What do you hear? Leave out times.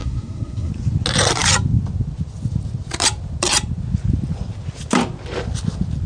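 A mortar-buttered brick being set into a notched gap in a brick column.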